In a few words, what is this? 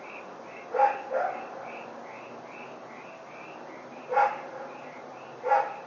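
dog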